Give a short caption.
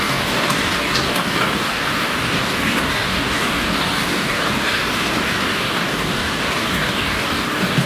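Steady rain falling on wet gravel.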